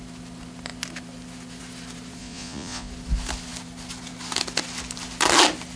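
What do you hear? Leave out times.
A zipper slider being started onto plastic zipper teeth, with a few faint clicks and rustles.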